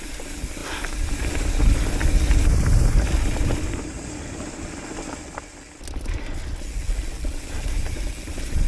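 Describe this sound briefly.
Hardtail mountain bike running fast down a dirt and gravel trail: tyres rumbling over the ground, frame and drivetrain rattling in short clicks, and wind buffeting the microphone.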